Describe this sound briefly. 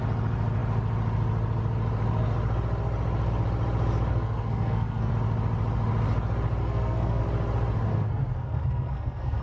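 Light aircraft's piston engine running steadily during the pre-takeoff run-up (magneto and idle checks), heard from inside the cockpit with the canopy open.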